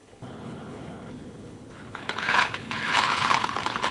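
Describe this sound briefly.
Water poured into a stainless steel saucepan in several separate pours.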